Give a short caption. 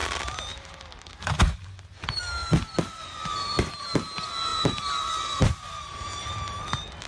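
Fireworks display: aerial shells going off in a long irregular run of sharp bangs, with hissing, crackling rushes between them.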